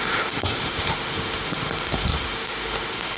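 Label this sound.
webcam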